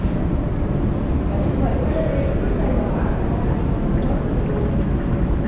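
Liquid poured in a thin stream from one glass beaker into another, running steadily.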